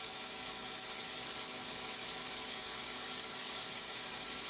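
The freshly replaced spindle of a Haas VF0E vertical machining center runs at its top speed of 7,500 RPM, giving a steady, high, even whine that sounds healthy. A short click comes just before the end.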